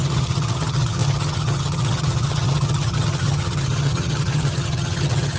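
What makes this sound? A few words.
race car engine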